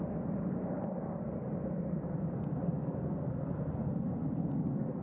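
Boeing 737-200 jetliner climbing away at takeoff power, its two Pratt & Whitney JT8D low-bypass turbofans giving a loud, steady low rumble.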